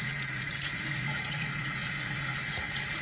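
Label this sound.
water tap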